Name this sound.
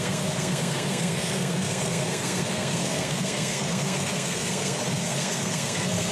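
water stream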